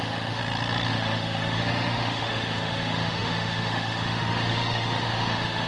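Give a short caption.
Antique farm tractor engines idling steadily.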